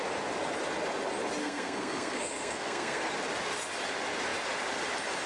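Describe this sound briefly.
Diesel freight locomotive approaching, its engine hum growing louder.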